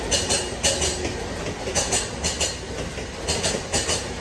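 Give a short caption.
JR E217 series electric commuter train pulling out of the station and passing close by, a continuous rumble from the cars with sharp wheel clicks, often in close pairs, as the bogies cross rail joints.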